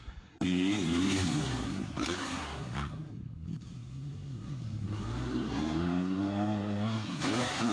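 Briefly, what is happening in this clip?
Yamaha YZ250F four-stroke single-cylinder motocross bike engine revving hard and backing off again and again as it rides the track, its pitch rising and falling with each burst of throttle.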